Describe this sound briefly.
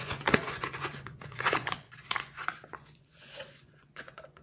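A meal-replacement packet being handled, rustling and crinkling, with tearing and scattered small clicks and knocks.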